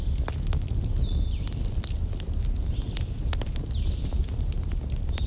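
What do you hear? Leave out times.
Log fire burning.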